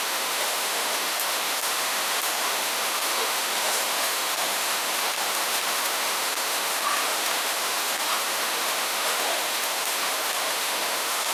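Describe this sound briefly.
Steady rain ambience: rain falling, with many short sharp drop ticks scattered through it.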